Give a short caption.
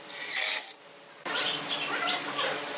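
Power drills working pine.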